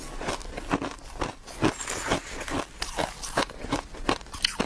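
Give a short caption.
Close-miked chewing of soft shaved ice dusted with powder.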